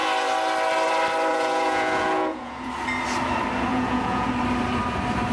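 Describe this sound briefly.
Nathan K5HL five-chime air horns on GE Evolution Series freight locomotives sounding several long blasts over the rumble and wheel clatter of approaching trains. The horn is played as a warning for grade crossings.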